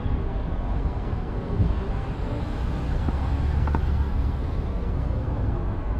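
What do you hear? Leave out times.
City street traffic at a busy intersection: cars moving through the crossing over a steady low rumble.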